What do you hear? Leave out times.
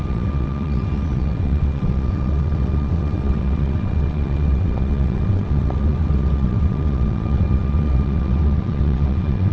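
Steady cabin noise of a jet airliner descending, a low rumble of engines and airflow heard from a window seat over the wing, with a thin steady whine on top.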